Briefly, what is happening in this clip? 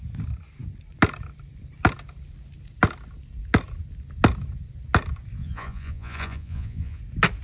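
Dry branch being chopped with a short-handled tool.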